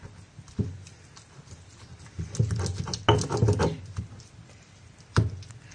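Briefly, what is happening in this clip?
Stone molcajete and pestle crushing and grinding tomatoes into a chile de árbol salsa: irregular bouts of wet mashing and sharp stone knocks, with short pauses between.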